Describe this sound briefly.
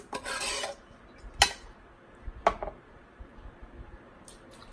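Metal ladle scraping and clinking inside a saucepan as thick soup is scooped and knocked out into a bowl.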